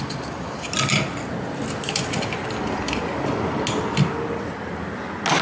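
Light clicks and plastic clatter of a replacement fan being handled and pressed into a graphics card's plastic fan shroud, with a louder clack near the end.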